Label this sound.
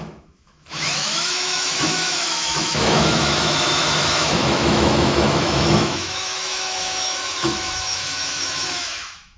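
welder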